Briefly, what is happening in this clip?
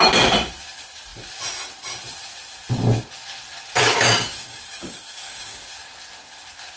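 Cookware clattering.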